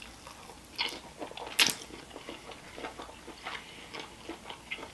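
Close-up mouth sounds of biting and chewing garlic-and-olive-oil green beans: a sharp click as the bite starts, then soft, wet chewing crackles, with one louder crunch about two seconds in.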